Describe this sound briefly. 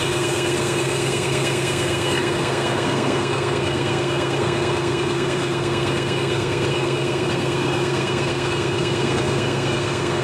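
Ship's engine-room diesel machinery running: a loud, steady drone with a constant hum.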